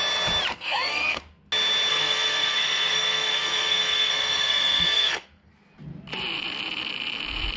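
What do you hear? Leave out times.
Milwaukee cordless drill drilling into the metal face of an old diff pinion seal: two long steady runs with a high whine, a brief stop between them.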